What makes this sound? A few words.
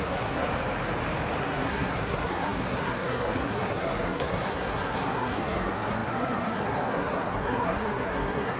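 road traffic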